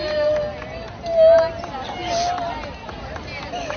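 A person crying aloud in long, wavering wails, loudest about one and a half seconds in.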